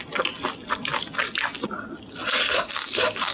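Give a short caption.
Close-miked crunching and chewing of butter-fried shrimp heads.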